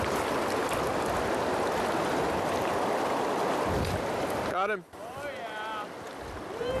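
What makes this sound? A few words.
river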